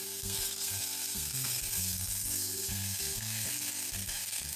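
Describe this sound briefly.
Minced garlic and pork belly sizzling in hot oil in a stainless steel pot, stirred with a wooden spoon.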